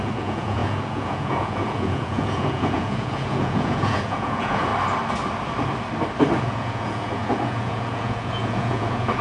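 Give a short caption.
JR East E235 series electric train, heard from inside its motor car, running at speed between stations.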